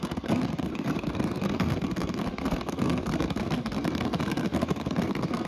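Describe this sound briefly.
Fireworks grand finale: a rapid barrage of overlapping shell bursts and crackles.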